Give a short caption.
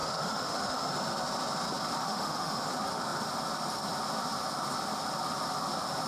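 Handheld gas torch burning with a loud, steady rushing noise, its flame held against a board coated with fire-proofing.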